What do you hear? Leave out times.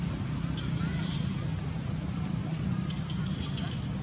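A steady low rumble.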